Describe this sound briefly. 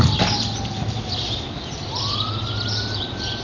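A siren wailing.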